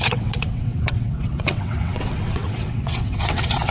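Plastic litter clicking and clattering against beach stones as a hand picks through it: a string of sharp, irregular clicks over a steady low rumble.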